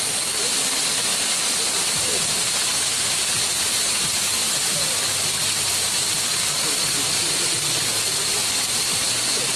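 Steady outdoor background hiss in forest, even and unchanging, with a faint high steady tone running through it.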